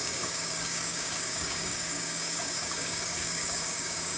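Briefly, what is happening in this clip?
Kitchen faucet running steadily into a stainless steel sink, the stream splashing over a whole raw bird being rinsed by hand.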